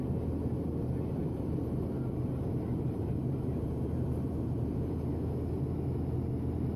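Steady cabin noise of a jet airliner after takeoff, heard from inside the passenger cabin: a loud, even engine drone and airflow rumble with a low hum, unchanging throughout.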